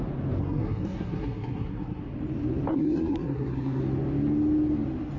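Minivan driving on a snowy road, heard from inside the cabin: a steady low engine and tyre rumble. A higher engine note swells twice, once about two and a half seconds in and again near the end.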